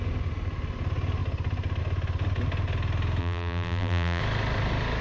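KTM 390 Adventure's single-cylinder engine running at low, steady revs while being ridden, a fast even throb.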